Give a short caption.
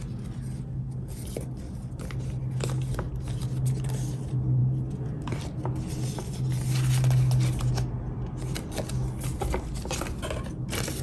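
Paperboard and paper packaging being handled during an Apple Watch unboxing: cardboard and paper sliding, rustling and scraping.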